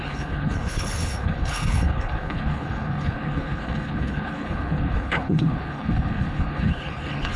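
Fishing reel clicking and whirring as a hooked fish is played on a bent rod, with short high-pitched buzzes near the start. A brief rising squeak about five seconds in is the loudest sound. Wind rumbles on the microphone throughout.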